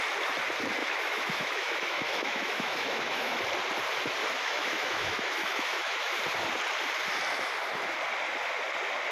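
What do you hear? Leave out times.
Small creek running, a steady rush of water.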